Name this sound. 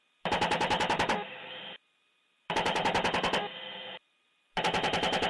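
chain gun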